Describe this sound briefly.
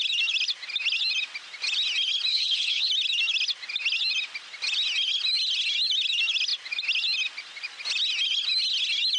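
A flock of lesser whistling ducks (le le nâu) calling, a dense, high-pitched whistled chatter that runs almost without pause.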